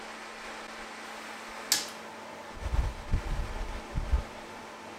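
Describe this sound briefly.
Propane fan heater running.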